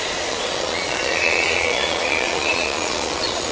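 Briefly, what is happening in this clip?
Nature ambience recording.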